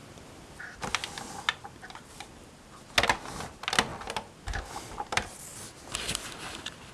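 Hard plastic toy tanks being handled and shifted into place on a cloth-covered floor: scattered light clicks, taps and rustling, with a few sharper knocks between about three and five and a half seconds in.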